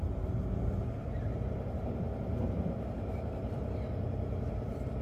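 Volvo semi truck's diesel engine running steadily at low revs while the truck creeps forward into a parking spot, heard from inside the cab.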